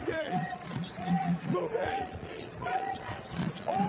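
A basketball dribbled on a hardwood court, with sneakers squeaking in short repeated chirps as players cut.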